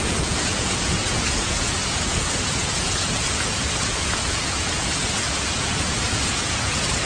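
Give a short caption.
Steady heavy rain falling.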